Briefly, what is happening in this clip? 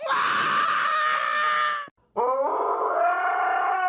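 A dog howling.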